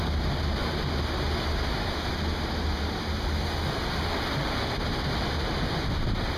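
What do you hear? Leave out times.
Seawater rushing and washing along the hull of a moving research ship, with a steady low rumble underneath.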